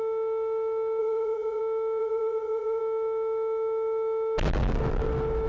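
Emergency alert tone: one steady held pitch with overtones. About four and a half seconds in, a sudden loud blast of noise, like an explosion, breaks in over it, and the tone keeps sounding underneath.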